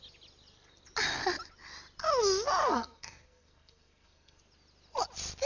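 High, wordless squeaks and breathy puffs from a small puppet character's voice, sliding up and down in pitch, as it pulls a tissue from a box; a faint falling tinkle of chimes sounds at the start.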